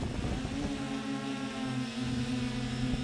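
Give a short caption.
Multirotor drone's electric motors and propellers, heard from its onboard camera: a steady buzzing hum with a rushing hiss.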